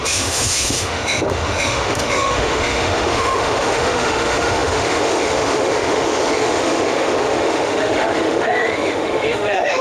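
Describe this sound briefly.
Amtrak passenger train led by an EMD F40PH diesel locomotive sounding its air horn in three long blasts.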